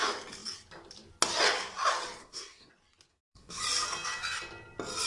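A spoon stirring thick dal in a metal kadai: a few scraping, rubbing strokes of the spoon against the pan, with a brief silent break in the middle.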